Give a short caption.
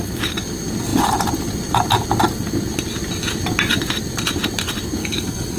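Wooden spoon scraping honey and sugar off a ceramic saucer into a stainless steel saucepan, with scattered light taps and scrapes, over a steady low rumble.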